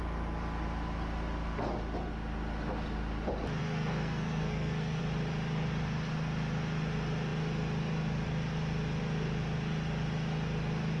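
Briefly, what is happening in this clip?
Steady engine drone of Wood-Mizer sawmill machinery.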